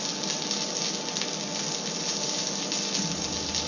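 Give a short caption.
Thin film of oil sizzling faintly in an empty frying pan heating on an electric hob, a steady hiss over a steady hum.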